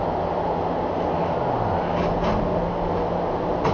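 Steady mechanical hum and noise, with a few light clicks and a sharper click near the end as metal parts are handled at the combine's elevator.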